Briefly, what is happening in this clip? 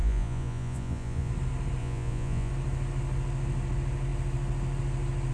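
Heavy diesel engines running under load as a crawler dozer tows a loaded 6x6 concrete mixer truck through mud on a tow line.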